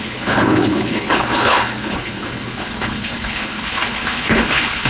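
Sausages sizzling in a frying pan, with a few scrapes and clicks of a utensil against the pan in the first couple of seconds and one sharp knock about four and a half seconds in.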